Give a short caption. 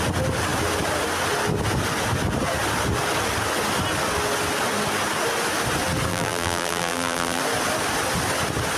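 Waterfall pouring onto rocks close by: a loud, steady rush of falling water, with wind buffeting the microphone.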